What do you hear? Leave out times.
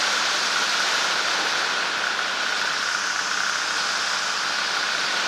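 Zenair 701 ultralight's engine and propeller running steadily in cruise flight, a constant drone with a steady high whine, under a loud rush of airflow.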